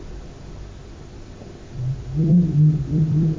Mateckiego street, corridor - wind through sliding door slit
wind gushing through a small slit. rumble of a window in the room. some sound of construction nearby. (roland r-07)
Poznań, Poland, 14 May 2019